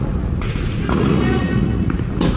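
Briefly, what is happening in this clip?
Tennis ball struck by rackets during a baseline rally.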